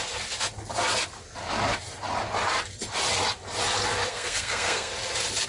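Repeated rough scraping strokes, about two a second and uneven in spacing, the loudest about half a second in.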